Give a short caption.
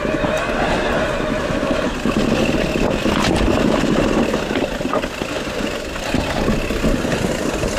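Mountain bike descending a rough trail: steady tyre and rolling noise with rattles and a run of sharp knocks over bumps.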